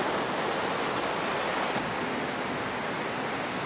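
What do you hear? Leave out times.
Steady rush of surf washing on a beach.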